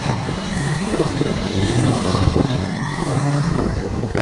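Racing motorcycle engines running in the distance as a group of bikes comes up the track, with a steady low engine drone and a single sharp click near the end.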